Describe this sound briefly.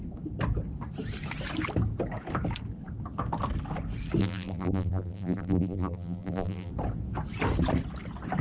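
Water slapping and splashing against a small boat's hull, with frequent irregular knocks.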